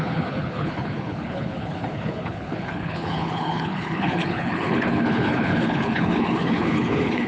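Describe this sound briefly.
JCB backhoe loader's diesel engine running steadily under working load while the backhoe bucket drags and scrapes soil.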